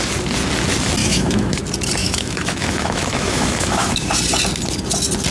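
Blocks of gym chalk crushed and crumbled in the hands: a dense, irregular run of dry crunching crackles.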